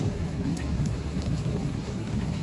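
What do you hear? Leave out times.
Heavy thunderstorm.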